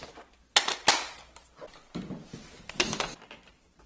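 Hard plastic parts of a PowerEgg X being handled and fitted onto a tripod mount: a few sharp plastic clicks and knocks, with rubbing and handling noise between them.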